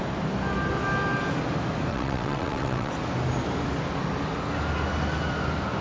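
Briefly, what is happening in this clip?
Emergency vehicle siren wailing.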